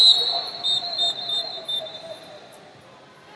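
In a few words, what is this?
whistle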